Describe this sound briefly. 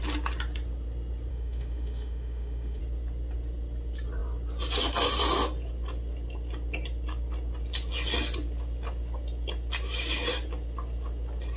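A person eating spicy chewy noodles and rice cakes.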